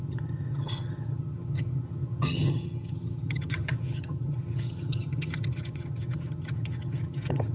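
A few sparse light metal clicks and clinks as an American Lock 1100 padlock is handled, with a tool poked into the side of the lock body and the steel shackle worked loose, over a steady low hum.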